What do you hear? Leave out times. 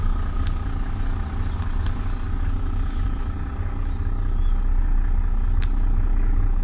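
A vehicle engine idling: a steady low rumble with a faint steady hum above it.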